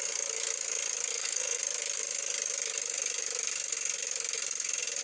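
Bicycle drivetrain spinning: a steady, rapid mechanical rattle of chain and freewheel clicks.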